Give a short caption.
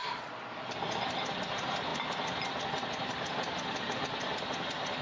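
Drill press running with a twist drill cutting into a metal plate.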